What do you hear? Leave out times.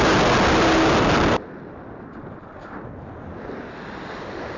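Wind and propeller wash rushing over the onboard keychain camera's microphone on an electric RC airplane in flight, very loud and overloading, with a faint steady tone from the motor and propeller coming and going.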